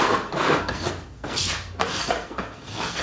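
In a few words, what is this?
paint spreader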